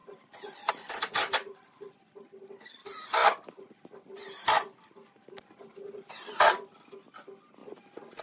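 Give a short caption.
Makita cordless impact driver driving screws into pine boards.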